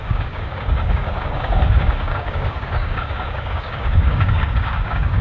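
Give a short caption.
Double-headed steam train running past, an ex-SR M7 tank engine leading an ex-SR Schools class locomotive and coaches: a steady low rumble with an uneven pulse and the rattle of wheels on the rails.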